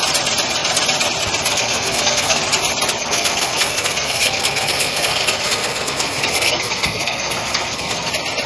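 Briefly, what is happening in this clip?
Lubricant-oil filling line and its chain conveyor running with a steady mechanical hum, carrying plastic jerrycans.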